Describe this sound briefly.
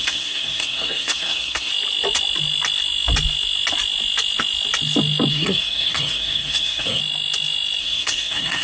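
Insects chirping in a steady high drone, broken by many short sharp clicks.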